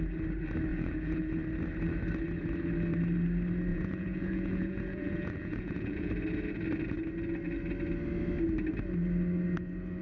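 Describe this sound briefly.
Mazda MX-5 race car's four-cylinder engine at racing speed, heard from inside the cockpit. The engine note climbs steadily and drops back at each gear change, several times over.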